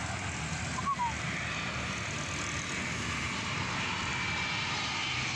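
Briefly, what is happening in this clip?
Twin-engine jet airliner passing low overhead with its landing gear down.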